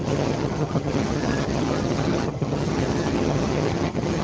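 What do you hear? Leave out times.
Wind rushing in at the open doorway of a moving Chennai EMU suburban electric train and buffeting the microphone, over the steady running noise of the train on the track.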